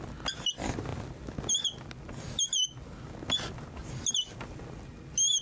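Dry-erase marker squeaking on a whiteboard while letters are written: about six short, high-pitched squeaks, roughly one a second, with faint rubbing of the tip between them.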